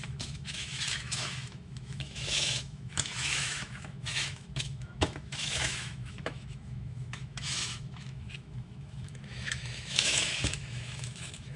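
Hand tools and battery packs being slid, picked up and set down on a cardboard-covered workbench: irregular scraping and rustling with a few sharp clicks, over a steady low hum.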